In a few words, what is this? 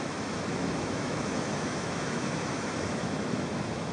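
rainstorm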